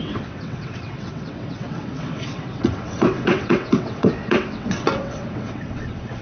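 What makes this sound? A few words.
knocks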